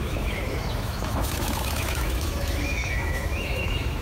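Pigeon flapping its wings as it takes off, a brief flurry about one and a half seconds in, with birds chirping in the background.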